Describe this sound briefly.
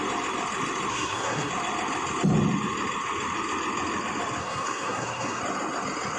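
Dump truck's diesel engine running steadily. Three sharp knocks stand out over it.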